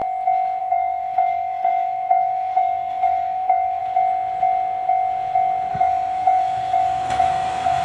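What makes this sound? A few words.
level crossing bell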